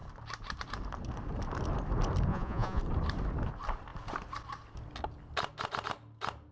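Footsteps and knocks of gear as a player moves over loose wooden planks and debris, many short irregular clicks, with a low rumble of handling or wind noise on the helmet camera in the middle.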